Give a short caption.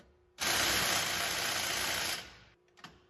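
Heavy-duty pneumatic impact wrench hammering in repeated bursts as it tightens the nuts of a wheel puller to force a seized semi-trailer wheel off its hub. Several short blips come first.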